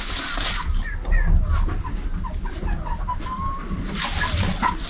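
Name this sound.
turkey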